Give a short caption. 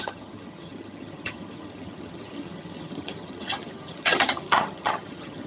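Metal frying pan knocking against the gas stove's cast grates as it is set down and shifted.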